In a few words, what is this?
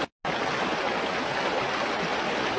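stream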